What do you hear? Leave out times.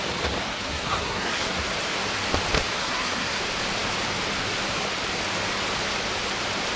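Steady rain falling on a surface, an even hiss with a few louder taps.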